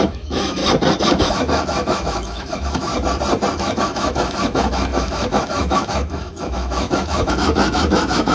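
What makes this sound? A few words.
jeweller's saw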